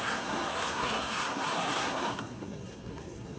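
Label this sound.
water splashing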